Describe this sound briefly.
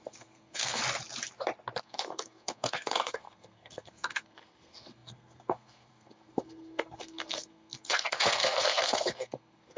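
A shrink-wrapped trading-card box being opened and unpacked by hand: plastic wrap and cardboard rustling, and packs being lifted out and set down on a table. It comes as several bursts of rustling with scattered sharp clicks and taps between them, over a faint steady hum.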